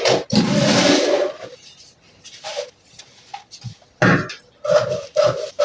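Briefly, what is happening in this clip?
Scissors snipping through brown pattern paper in a quick run of short cuts with paper rustling.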